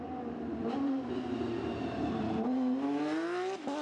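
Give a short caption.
Rally car engines revving hard as the cars accelerate through the gears on a tarmac stage, the pitch climbing in repeated sweeps.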